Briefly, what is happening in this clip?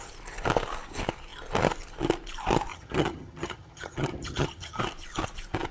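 Close-miked biting and chewing of thin yellow ice discs.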